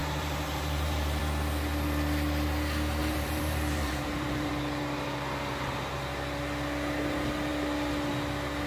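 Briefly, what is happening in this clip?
Hot-water extraction carpet cleaner running steadily, its vacuum drawing air and water up through the wand as it is worked over an area rug. The drone holds a steady whine.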